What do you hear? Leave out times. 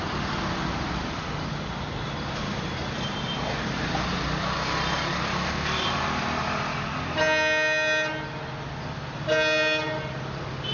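WDP4B diesel-electric locomotive, with a two-stroke EMD 710 V16 engine, running under load as it approaches, a steady low drone.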